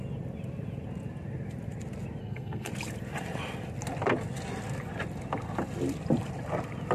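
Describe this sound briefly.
Fishing net being hauled by hand into a small wooden outrigger canoe, with scattered knocks and clicks against the hull as the net and its floats come aboard.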